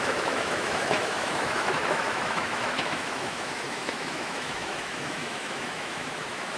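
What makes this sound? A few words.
stream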